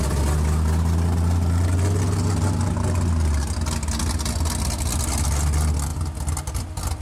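Lifted square-body Chevrolet Scottsdale pickup's engine running at a steady low drone as the truck crawls through deep snow, easing off about five and a half seconds in.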